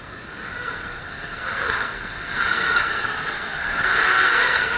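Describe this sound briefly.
A 250-size quadcopter drone's motors and propellers whining, their pitch rising and falling as the drone flies about.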